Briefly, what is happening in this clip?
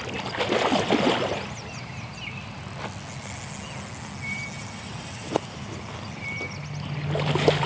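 Water splashing and sloshing as a hooked flathead catfish thrashes at the pond's edge while being landed.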